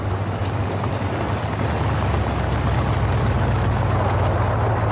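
Full-size Chevrolet SUVs driving on a dirt track: a steady low engine rumble with tyre noise.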